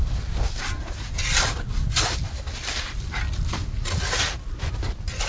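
Long-handled shovel chopping and scraping into crusted snow, one rough crunching scrape about every second.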